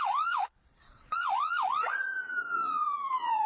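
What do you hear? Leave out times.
A boy imitating a car alarm with his voice: a long wailing tone that slides up and down.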